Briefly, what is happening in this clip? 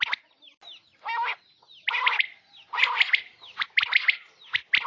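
Quail calling: clusters of short, sharp, rapidly repeated notes.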